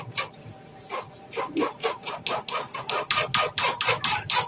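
Kitchen knife chopping diced carrot on a plastic cutting board: a run of sharp cuts, a few a second at first, quickening to about five a second in the second half.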